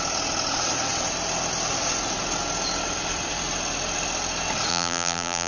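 John Deere 5405 CRDI tractor's common-rail diesel engine running steadily while it drives a Shaktiman Tusker rotary tiller mulching banana stems. The engine holds an even note under the load, running free and unstrained.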